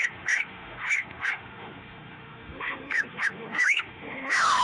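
Small black puppy giving short, sharp yapping barks while held by a hand: defensive warning barks at being handled and picked up. There is a quieter pause about two seconds in, and near the end a longer, louder high cry that falls in pitch.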